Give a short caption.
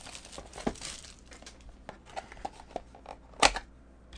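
Wrappers on trading-card boxes and packs being torn open and crinkled by hand.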